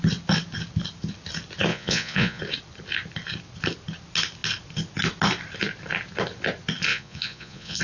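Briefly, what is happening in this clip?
A plastic spoon stirring a thick henna paste in a small glass bowl.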